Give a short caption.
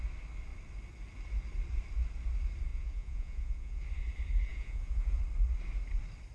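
Wind rushing over the microphone of a camera carried by a downhill skier, with skis scraping over packed snow.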